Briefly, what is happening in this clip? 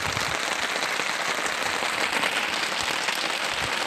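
Heavy rain falling on the open sea, a steady dense hiss.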